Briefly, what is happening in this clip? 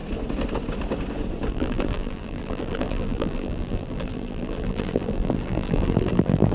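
Electric mountain bike ridden over a rough trail: continuous tyre noise on stones with the bike rattling over bumps, and wind on the microphone.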